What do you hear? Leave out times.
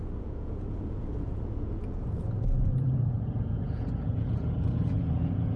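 Cab noise of a 660 cc kei truck camper on the move: the small engine running steadily under road noise, heard from inside the cab.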